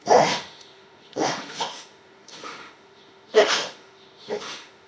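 American Staffordshire terrier-type dogs play-fighting, giving about six short barks, roughly one a second. These are play barks during rough-and-tumble play.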